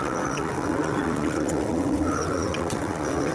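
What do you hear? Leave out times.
Pigeons cooing.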